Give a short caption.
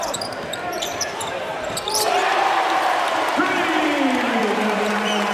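Live basketball game sound in an arena: steady crowd noise with indistinct voices, short squeaks and a basketball bouncing on the hardwood court a few times.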